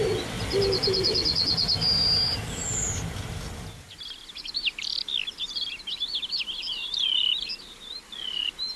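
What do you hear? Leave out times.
Birdsong: songbirds chirping and trilling.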